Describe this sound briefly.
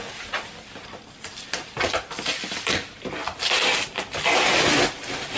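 Packaging being handled by hand: a plastic bag crinkling and paper rustling.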